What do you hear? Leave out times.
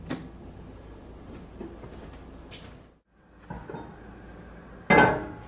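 Kitchen cookware clattering: a heavy pot and its lid knocking.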